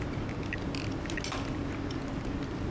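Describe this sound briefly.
Metal rope-access hardware, carabiners and a descender on the harness, clinking and clicking now and then as the gear shifts, over a steady low hum.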